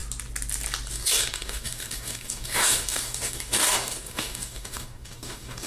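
Foil wrapper of a Panini Legacy football card pack crinkling and crackling as it is pulled off the cards and handled. There are three louder crackles, about one, two and a half and three and a half seconds in.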